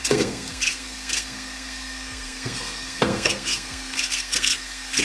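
Electric motor of a homemade RC car whining in short throttle blips, its pitch dipping and rising quickly three times, over a steady low hum, with knocks and rattles as the car is handled.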